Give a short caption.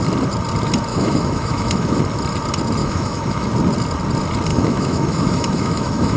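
Steady low rumble of wind on the microphone and road vibration from a bicycle rolling over asphalt, picked up by a handlebar-mounted GoPro Hero 2.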